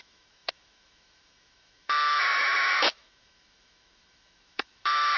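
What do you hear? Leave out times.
Two APRS packet bursts received on 144.390 MHz by an RTL-SDR.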